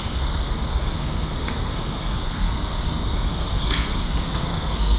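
Wind buffeting the microphone as a low rumble over a steady high hiss of outdoor background noise, with a faint click about four seconds in.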